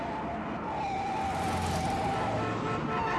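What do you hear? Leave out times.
Car-chase soundtrack of a 1971 Pontiac LeMans driven hard in city traffic: the engine runs at high revs with road noise, and a car horn is held on in long steady blasts through most of the stretch.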